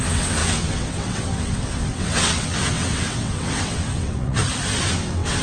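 Short bursts of hissing over a low steady hum. The longest burst starts and stops sharply and lasts about a second, near the end.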